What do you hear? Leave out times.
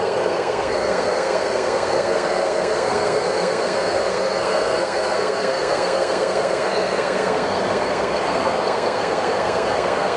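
Steady cabin noise inside a B-52 bomber's cockpit: an even rushing drone of engines and airflow, with a faint thin high whine over it.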